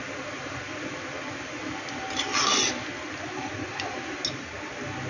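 A metal spoon stirring rice and liquid in a pressure cooker, with a louder scrape against the pot about two and a half seconds in and a few light clicks after it, over a steady low hiss.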